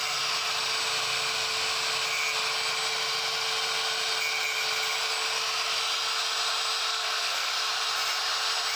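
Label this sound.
angle grinder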